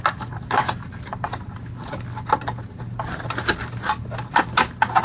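Irregular plastic clicks and taps as the black plastic cooling shroud inside a Cisco ASA 5515-X firewall chassis is handled and lifted out, with a quick cluster of sharper clicks near the end.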